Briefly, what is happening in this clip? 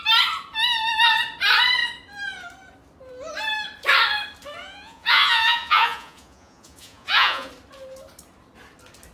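Golden retriever puppy yelping and whimpering in a string of short, high-pitched cries while its mother wrestles and pins it in rough play.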